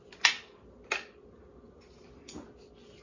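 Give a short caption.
A few sharp clicks and knocks of bar tools being handled.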